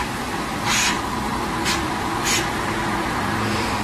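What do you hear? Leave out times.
A pen scratching on paper in about six short, unevenly spaced drawing strokes.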